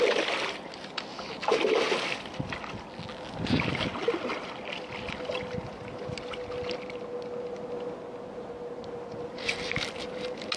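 Water splashing and sloshing in three short bursts in the shallows at the pond's edge, a hooked carp thrashing as it is brought to the bank. Later, a faint steady hum and a few light clicks.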